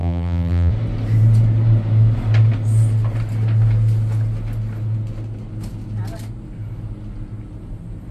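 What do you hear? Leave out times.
Gondola cabin of the Ngong Ping 360 cable car riding out along the haul rope.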